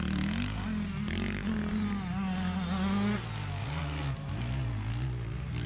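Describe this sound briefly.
Motocross dirt bike engines revving on the track, the pitch climbing and dropping again and again as the riders work the throttle through jumps and corners, at times with more than one bike heard at once.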